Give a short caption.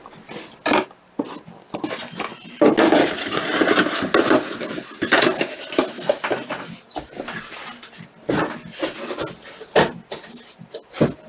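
Objects handled on a tabletop: scattered sharp taps and clicks.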